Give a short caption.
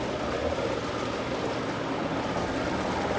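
A long train of G scale model tank cars rolling over outdoor track.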